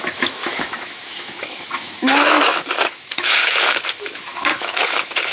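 Plastic Lego pieces clattering and rattling as a hand rummages through the set's storage tray, with scattered small clicks of pieces being handled and two louder spells of clatter in the middle.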